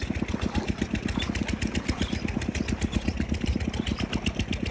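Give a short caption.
A small engine running steadily with a rapid, even thumping beat.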